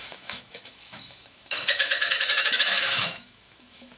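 Glass whisky bottle being pulled out of a cardboard presentation tube: a rapid, juddering scrape lasting about a second and a half, with a faint click before it.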